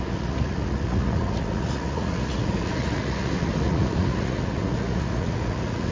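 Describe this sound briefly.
Steady low rumble of a car's engine and tyres on wet asphalt, heard from inside the cabin while driving.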